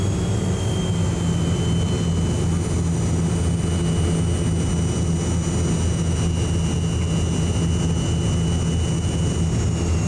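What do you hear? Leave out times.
Jet airliner cabin noise on landing approach: a steady engine drone and airflow rush.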